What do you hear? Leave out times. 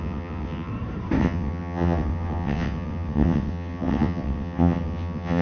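Meitetsu electric train running, heard from the cab.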